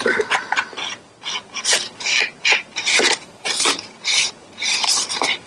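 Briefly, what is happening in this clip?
An ink pad rubbed along the edges of designer paper, with paper being handled: many short scraping rubs and taps.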